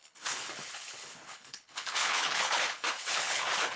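Cardboard shipping boxes being handled and shifted on a tabletop: a continuous run of scraping, rustling and small knocks that grows louder about two seconds in.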